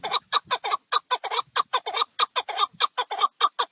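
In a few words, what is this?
chukar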